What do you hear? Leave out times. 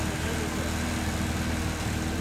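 Boat engine running steadily, an unbroken even drone.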